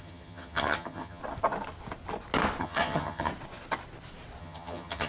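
Plastic push-in trim clips pressed into a car's plastic engine-bay cover panel by hand, giving a few sharp clicks. The two loudest come close together in the middle.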